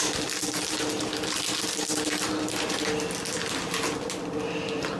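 Candy wrapper crinkling and crackling in quick, irregular bursts as a peanut butter cup is unwrapped by hand, dying away near the end. A faint steady hum runs underneath.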